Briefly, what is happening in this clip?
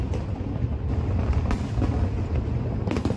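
Fireworks going off: an irregular string of sharp bangs and cracks over a steady low rumble.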